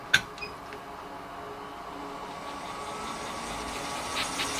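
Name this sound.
blower motor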